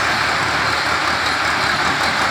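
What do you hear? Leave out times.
Diesel engines running steadily.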